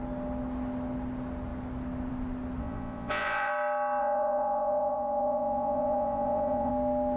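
Bronze Buddhist temple bell struck once with a hand-held wooden mallet a little under three and a half seconds in, the ring of the previous strike still sounding before it. The strike gives a sharp clang and then a long ring of several tones, the higher ones fading within a couple of seconds while the low hum carries on.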